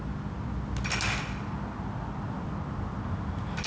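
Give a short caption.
Metal weight plates clinking on a barbell during bench press reps.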